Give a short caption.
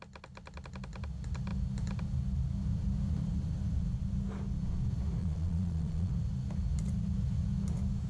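Pseudo-random pink noise test signal limited to the low end (about 20–200 Hz), played into the room as a steady low rumbling hiss.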